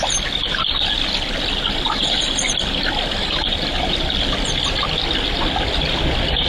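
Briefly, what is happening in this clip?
Small birds chirping now and then in short high calls over a steady background hiss.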